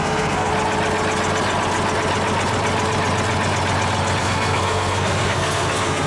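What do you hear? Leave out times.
Farmall 706 tractor engine idling steadily.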